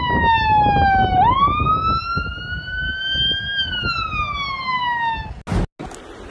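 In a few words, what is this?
siren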